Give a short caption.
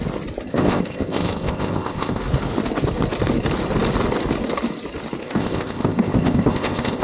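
Mountain bike rolling over a rough trail: tyres crunching over stones, with irregular knocks and rattles.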